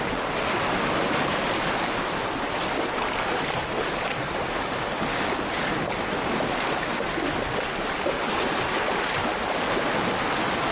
Waves and tides, Sound of the waves
Zoom H6+ Rode NT4